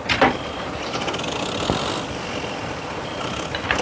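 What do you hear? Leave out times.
Metal tools clinking and knocking on a tractor's engine during a repair, with scraping and rattling in between.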